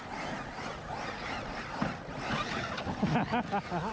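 Electric motors of RC bashing trucks whining up and down with the throttle, over the hiss of tyres on dirt and grass. A short burst of voice comes near the end.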